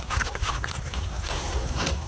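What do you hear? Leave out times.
Pigs eating grain feed off the ground, with irregular crunching, chomping chews.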